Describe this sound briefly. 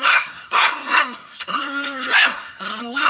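Chihuahua growling and snarling with sharp barks in between, its growls wavering up and down in pitch: an angry display at being held.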